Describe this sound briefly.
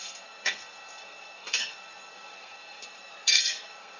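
Light metallic clicks and clacks as a steel tape measure is handled and retracted.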